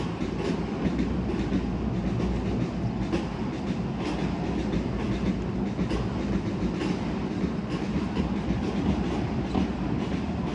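Basketball game in an arena: a steady low rumble of the hall with many short knocks from the ball being dribbled and players' feet on the hardwood court.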